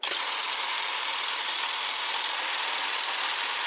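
Steady hiss like static that starts abruptly with a click just after the start and holds at an even level.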